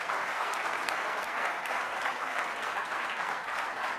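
Audience applauding: dense, even clapping from a roomful of people.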